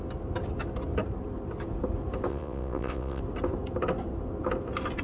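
Scattered small clicks and taps, about a dozen, as a black rubber crankcase vent hose is worked by hand and pushed onto the fitting of a billet oil catch can.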